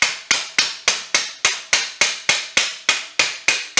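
Hammer blows, about three or four a second at an even pace, striking a socket held against a stuck swing arm pivot bolt to drive it out through a Honda CRF450R's engine cases. Each blow is a sharp metallic clink that rings briefly. The bolt is hung up in the cases by built-up junk on it.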